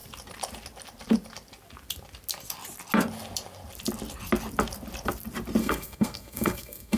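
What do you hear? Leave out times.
Close-miked eating by hand: chewing mouthfuls of rice and egg curry with green chilli, with many short wet clicks and smacks, and fingers mixing rice against a metal plate.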